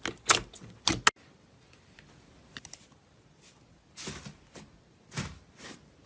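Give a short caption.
Hands playing with slime. First comes a crinkling of gold foil pressed into slime.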